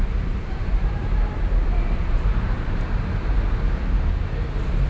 sitting in the Park, The park at night, Community-based park, Dogs barking, Traffic Sound, Binaural recordings, Zoom H4n+ Soundman OKM II
Zhongshan District, Taipei City, Taiwan, 16 February 2014, ~19:00